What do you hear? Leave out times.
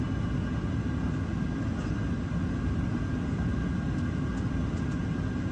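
Steady cabin noise inside a Boeing 737-800 on descent: the drone of its CFM56 turbofan engines and the rush of airflow, heavy in the low end, with a faint steady whine above it.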